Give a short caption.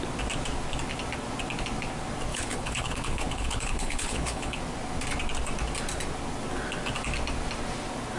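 Computer keyboard typing in short, irregular bursts of keystrokes with brief pauses between.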